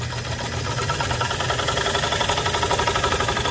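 A DeLuxe Precision President clone 15 sewing machine running under its electric motor: a steady motor hum with the needle bar stitching in a fast, even rhythm that picks up about half a second in.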